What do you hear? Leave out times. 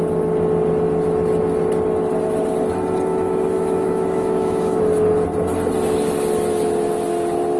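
Energreen ILF S1500 self-propelled boom mower working, with its engine and hydraulics running under load and the arm-mounted flail mulcher head shredding dry reeds and brush. A steady whining drone with a high hiss over it.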